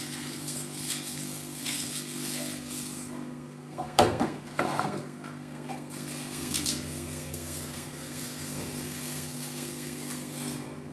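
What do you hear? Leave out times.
Plastic scoop and bucket clattering and knocking, with water splashing, as a toilet is scrubbed and rinsed by hand.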